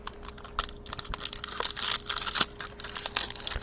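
Foil trading-card pack wrapper being torn open and crinkled by hand, a dense run of crackles from about a second in.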